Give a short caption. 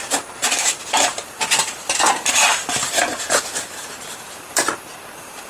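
Craft knife cutting thin polystyrene foam along a steel ruler.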